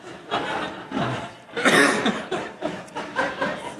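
Scattered chuckles and laughter from an audience reacting to a joke.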